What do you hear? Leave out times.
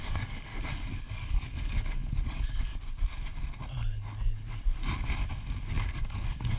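Wind buffeting the action-camera microphone as a low rumble, over the repeated swish and crunch of climbing skins sliding and poles planting in the snow of a skin track.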